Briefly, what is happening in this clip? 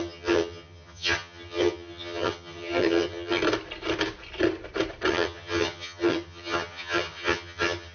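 Close-up crunching of hard frozen ice coated in matcha powder being chewed.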